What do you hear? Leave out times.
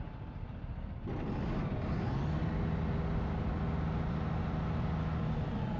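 2017 Ford Cargo 3535M mixer truck's Ecotorq diesel engine idling steadily.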